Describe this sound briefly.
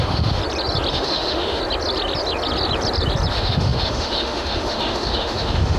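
Birds chirping continuously in a dense chorus of short, quick calls.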